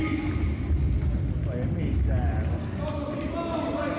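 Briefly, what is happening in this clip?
A futsal ball being kicked and bouncing on a wooden sports-hall floor, the knocks coming irregularly throughout and echoing in the large hall, with voices calling out over the play.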